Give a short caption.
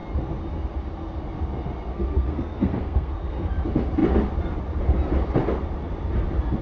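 In-car running noise of a JR East E233-7000 series motor car with Mitsubishi IGBT-VVVF traction equipment at speed. A steady low rumble of the wheels on the rails carries a faint hum.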